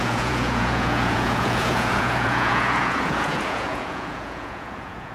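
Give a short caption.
Road traffic passing.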